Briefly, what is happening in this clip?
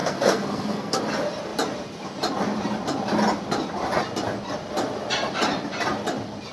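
Silage baler machine running: a steady hum under continuous irregular rattling and clattering from its moving mechanism as chopped fodder is fed through.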